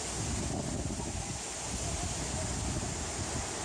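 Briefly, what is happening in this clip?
Waterfall pouring into a rocky pool, a steady rushing of water.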